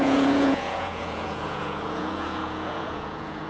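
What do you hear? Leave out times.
Mercedes SL500 R129's 5.0-litre M119 V8 driven hard on track.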